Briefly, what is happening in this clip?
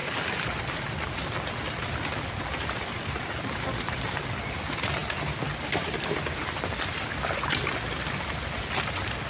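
Steady rain hissing.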